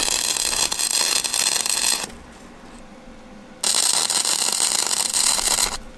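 Wire-feed arc welding with a Vulcan OmniPro 220 running .035 wire: two short touch-up beads on a steel tube joint, each a steady crackle about two seconds long. The second starts suddenly about three and a half seconds in, after a pause.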